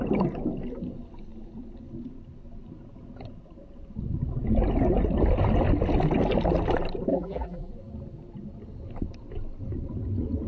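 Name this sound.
scuba bubbles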